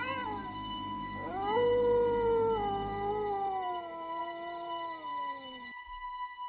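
Canine howling: a short wavering howl, then a long one that rises and slides slowly down in pitch, cutting off abruptly about five and a half seconds in. A faint steady whine runs underneath.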